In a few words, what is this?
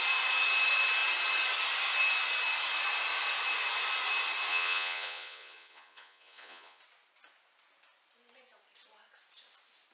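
hair dryer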